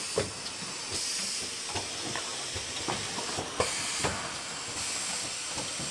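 Automatic box tissue packaging machine running: a loud hiss of compressed air from its pneumatic cylinders that swells and eases every second or so, over irregular clicks and knocks of the mechanism.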